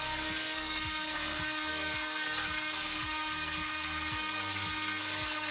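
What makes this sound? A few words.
orbital sander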